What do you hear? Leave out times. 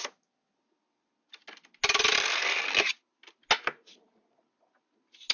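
Small magnetic balls clicking, rattling and rasping as hands handle them and snap them into rows and sheets.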